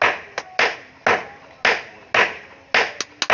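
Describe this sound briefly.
Hammer blows on red-hot steel on an anvil.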